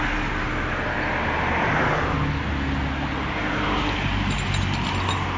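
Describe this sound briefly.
Motor vehicles driving past on a road.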